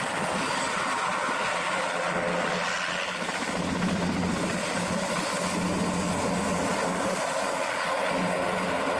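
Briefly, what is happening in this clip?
Turbine-converted Sikorsky S-58DT helicopter with coupled Pratt & Whitney PT6T turboshaft engines running with its rotors turning: a steady high turbine whine over the rotor and engine noise.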